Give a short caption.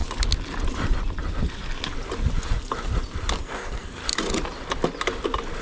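Mountain bike ridden over rough trail: a continuous rattle of many small knocks and clatters from the bike and tyres on rough ground.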